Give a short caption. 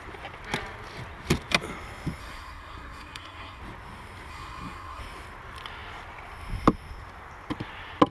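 Wooden beehive boxes and bricks being handled, lifted and set down: a string of irregular knocks, clunks and scrapes, with a steady low rumble underneath.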